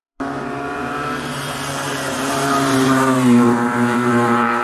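Race car's engine running at high revs as the car comes up the road, growing louder, its pitch rising about three seconds in.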